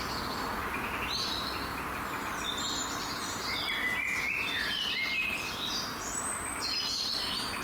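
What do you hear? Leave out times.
Several songbirds singing in short, varied phrases throughout, over a steady background hum.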